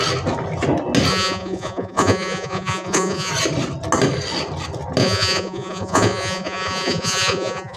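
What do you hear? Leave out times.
Metal ladle scraping and clinking against the sides and bottom of a metal pot, stirring grated carrots simmering in milk, in irregular strokes.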